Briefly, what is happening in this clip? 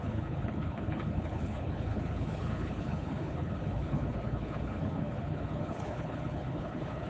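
Engine and road noise heard inside the cab of a small van driving in city traffic: a steady low drone, with a couple of brief knocks.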